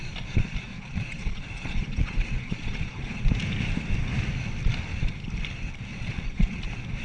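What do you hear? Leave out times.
Mountain bike ridden fast over a rough dirt trail: a steady low rumble with frequent sharp knocks and rattles as the wheels hit bumps.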